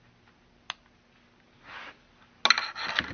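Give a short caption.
Close clicking and rustling handling noise: a single sharp click.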